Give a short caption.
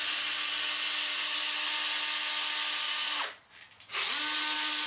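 DeWalt drill at its lowest speed setting spinning a 500-grit sanding disc against a plastic headlight lens: a steady motor whine over the hiss of the disc on the plastic.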